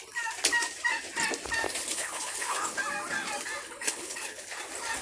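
Chickens clucking faintly, with scattered short calls from other farm birds.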